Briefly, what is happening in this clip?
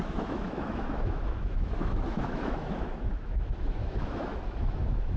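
Wind buffeting the microphone, with the wash of the sea behind it.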